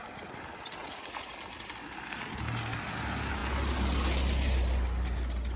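UAZ van driving past on a dirt road: its engine hum and tyre noise swell from about two and a half seconds in, are loudest around four to five seconds, and start to fade near the end.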